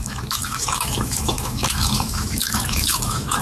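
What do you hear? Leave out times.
Biting and chewing meat and skin off a boiled goat head in pepper soup, with many small clicks throughout.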